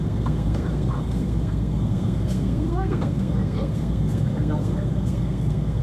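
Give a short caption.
Countertop blender motor running steadily.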